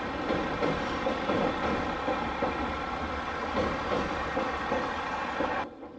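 JR East KiHa 110 series diesel railcars crossing a steel girder bridge: a steady diesel engine drone with a regular clatter of wheels on the rails. The sound cuts off abruptly near the end.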